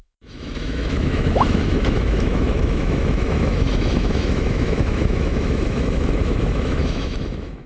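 Honda NC750X motorcycle being ridden on the road: wind rushing over the camera microphone with the engine beneath, fading in about half a second in and out near the end.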